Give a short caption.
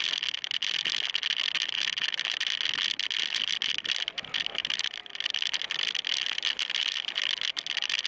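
Mountain bike riding fast over a rough dirt trail, the bike and its mounted camera rattling and knocking continuously over the bumps, over a steady high hiss.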